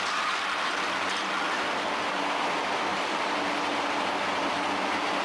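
Silk cross-reeling machine running with a steady, even whir and hiss, at an unchanging level.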